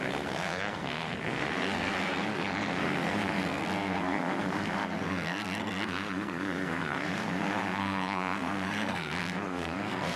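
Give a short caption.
Several motocross bikes' engines running hard as they race along the dirt track.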